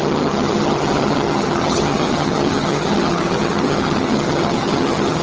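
Aquarium filter and aeration running: a steady rush of water and air noise with a faint low hum. A faint tick about one and a half seconds in.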